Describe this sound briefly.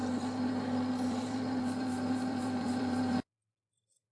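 Small metal lathe running with a steady hum, with a file rasping against the spinning steel part, in separate runs broken by silent gaps.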